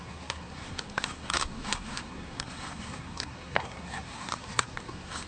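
Fillet knife skinning a tautog fillet on a plastic cutting board: a string of irregular small clicks and scrapes as the blade works between skin and meat against the board.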